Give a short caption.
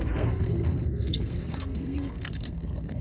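Metal chain leash and collar jingling with scattered light clinks as the dog is held, over a steady low rumble.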